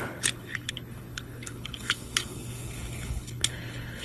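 Light, irregular clicks and taps of hard plastic as the Mastermind Creations R-11 Seraphicus action figure's katana swords are worked into the slots on its backpack, over a faint steady low hum.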